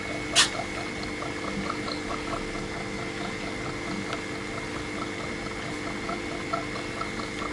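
Wrap labelling machine running faintly, a steady hum with a light, regular ticking. A brief rustle about half a second in.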